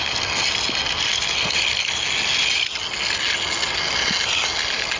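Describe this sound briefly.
A toy car's small wheels rolling and rattling over rough forest ground as it is pushed by hand.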